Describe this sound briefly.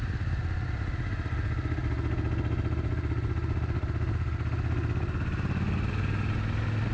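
Suzuki Intruder VS800's V-twin engine running steadily under way, its pitch gently rising and falling with the throttle.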